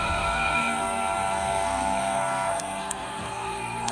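Vsmooth cordless hair clipper motor running at speed, a steady, pretty quiet electric hum. A single small click comes about three and a half seconds in.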